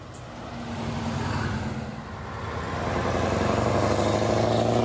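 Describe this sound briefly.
Older heavy trucks, among them a Scania 144L 460 tractor unit, driving past one after another: each diesel engine swells as it comes by and fades away with a falling pitch, several times over.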